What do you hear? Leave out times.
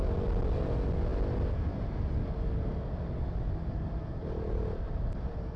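KTM RC 200 single-cylinder engine running as the bike is ridden at road speed, its steady note mixed with heavy wind rumble on the microphone.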